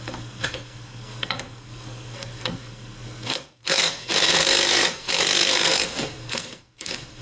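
Cordless Makita impact driver hammering in two bursts of about a second each, with a short third burst, as it undoes the fastener on the oil pump gear. A few light metal clicks come before it.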